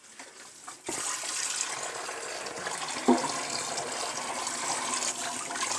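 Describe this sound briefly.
Tap water running into a sink and splashing over a raw turkey as it is rinsed and cleaned out by hand, with scattered wet clicks and slaps.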